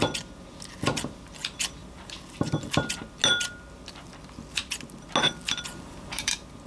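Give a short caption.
A kitchen knife cutting an avocado on a wooden board and ceramic dishes and utensils clinking, in scattered knocks and clinks.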